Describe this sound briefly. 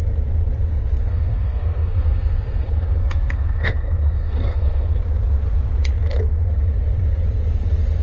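Steady low rumble of a bicycle ride: wind and road noise on the microphone.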